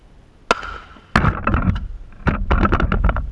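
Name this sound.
gunshot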